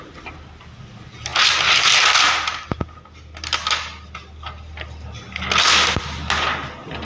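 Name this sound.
plastic sheet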